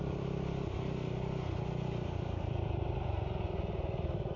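The mini bike's sideways-mounted big-block Briggs & Stratton engine, heard close from the onboard camera and running hard under load at speed. Its note wavers a little as the throttle changes.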